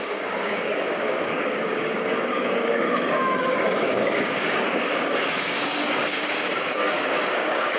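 Vintage Lisbon street tram, rebuilt with new trucks and electrical equipment, running past on its rails. Its wheels give a steady rolling rattle on the track, getting a little louder and hissier about halfway through.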